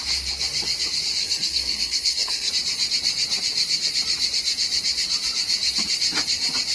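Insects chirping outdoors: a steady, high-pitched trill pulsing at a fast, even rate, with a few faint low bumps from handling the plastic bottle.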